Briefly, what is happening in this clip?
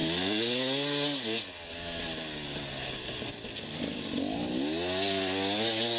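Motorcycle engine revving up and dropping back again and again.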